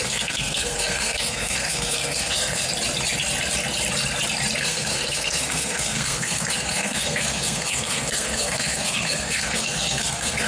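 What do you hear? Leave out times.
Water pouring from the inlet of a top-loading washing machine into the drum of laundry: a steady splashing gush as the machine fills with cold water.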